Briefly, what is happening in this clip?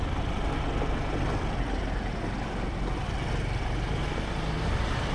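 Motor scooter's small engine running steadily while riding slowly, with a continuous low rumble.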